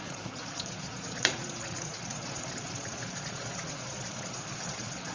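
Thin whole-masoor lentil curry simmering and sizzling in a metal pot while a wooden spatula stirs through it, with a sharp knock of the spatula about a second in.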